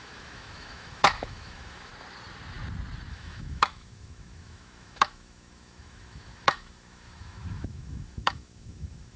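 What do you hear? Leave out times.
Hammer striking a wooden block set on top of a 2-inch pipe, driving the pipe into the ground as a kettle pot support.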